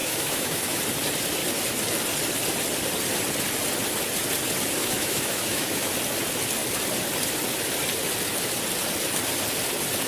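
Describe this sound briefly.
Flowing water rushing steadily, as from a stream or waterfall.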